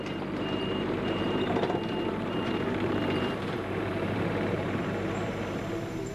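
Mini excavator's diesel engine running, with its backup alarm beeping six times, evenly spaced over the first three and a half seconds, while the machine travels on its rubber tracks.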